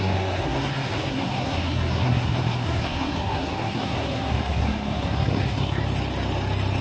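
Heavy diesel tractor engines running steadily, their pitch shifting a little about halfway through, with voices of onlookers calling over them.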